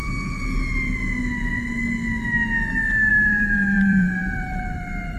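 Fire truck siren, its pitch falling slowly and steadily as it winds down, over the low rumble of the truck's engine.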